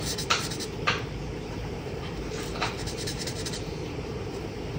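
Alcohol marker tip rubbing on cardstock in short colouring strokes. It is faint, with a few sharper strokes in the first second and again around three seconds in.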